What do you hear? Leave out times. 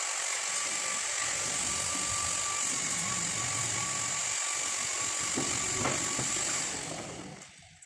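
Scattered knocks and clatter of tools and wood being handled.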